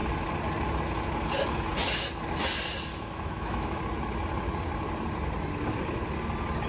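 Articulated city bus idling at a stop, a steady engine rumble, with two sharp hisses of released air a little after one and two seconds in and another just before the end.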